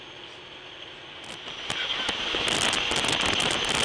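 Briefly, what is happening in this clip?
Inside a moving semi-truck cab.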